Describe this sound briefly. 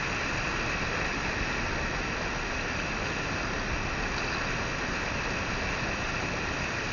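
Rapids of a trout stream rushing over rocks, a steady, even hiss of moving water.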